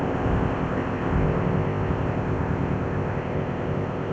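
Rushing whitewater of a river rapid churning around an inflatable raft, a steady loud wash of water noise, with wind rumbling on the microphone.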